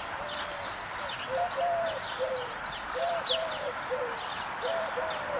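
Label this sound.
birds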